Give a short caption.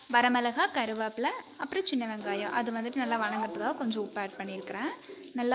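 Shallots and curry leaves sizzling in hot oil in an aluminium kadai, stirred with a steel spoon. A pitched, voice-like sound runs over the frying.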